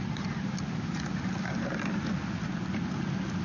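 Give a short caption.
Near quiet: faint scattered clicks and taps of a plastic water bottle handled and mouthed by macaques.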